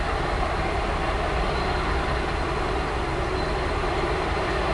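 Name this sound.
diesel locomotive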